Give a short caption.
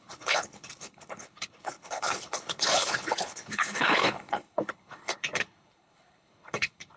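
Handling noise of a box of brass-cased .45 ACP ammunition being opened.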